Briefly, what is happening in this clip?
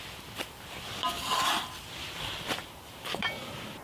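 Wooden spatula scraping and knocking on a cast iron skillet as pancakes fry in fat, with four sharp clicks over a steady sizzle.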